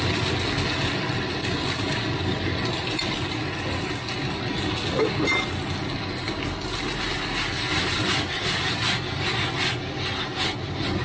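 Pasta and vegetables frying in a pan over a gas flame, a steady sizzle, with a few sharp clinks of a spoon against the pan or tub about three and a half and five and a half seconds in. Near the end comes more clattering as the pan is shaken and the pasta tossed.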